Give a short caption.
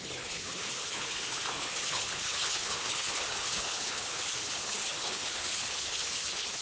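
A whole floured gurame fish deep-frying in a wok of hot oil. After a few light clicks.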